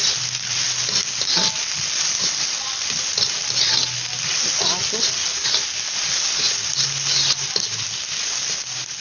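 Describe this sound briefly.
Sliced shallots, garlic, chillies, lemongrass, galangal and ginger sizzling in a little oil in a wok, with a metal spatula scraping and stirring them against the pan.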